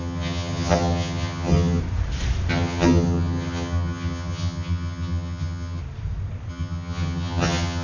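Muay Thai kicks and blocks landing, with about four sharp slaps of shin and glove striking, spread out with a long gap before the last one. A steady low hum runs underneath.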